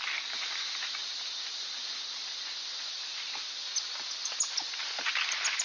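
Steady chorus of forest insects, with coatis rustling and scratching in leaf litter and on bark, their clicks and scuffles growing more frequent from about three and a half seconds in.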